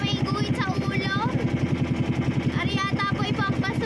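A motor engine running steadily with a fast, even pulse, loud and close. Voices talk over it early on and again near the end.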